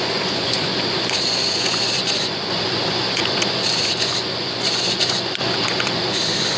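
Jet airliner cabin noise while taxiing: a steady hum and hiss of the engines and cabin air, with several sharp clicks and rattles.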